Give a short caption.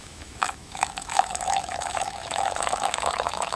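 Coffee poured in a slow, thin stream from a stovetop espresso pot (moka pot) into a metal camp mug, the pitch of the pour rising as the mug fills.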